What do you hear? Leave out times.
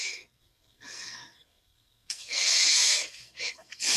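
A person breathing in and out, faint, about six breaths.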